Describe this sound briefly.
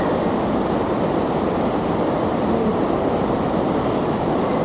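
Steady rushing background noise in a large indoor tennis hall.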